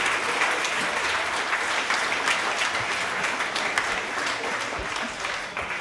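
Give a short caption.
A large audience applauding.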